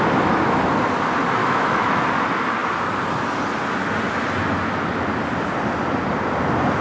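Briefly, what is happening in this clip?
Continuous rolling rumble and clatter of a double-stack container freight train crossing a steel girder bridge, mixed with cars driving past on the street below.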